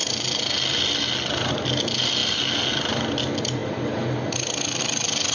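Wood lathe spinning a large wooden bowl blank while a turning gouge cuts it: a steady hiss and rasp of shavings coming off the wood over the lathe's motor hum. The cutting hiss thins out for about a second near three and a half seconds in, and the sound cuts off suddenly at the end.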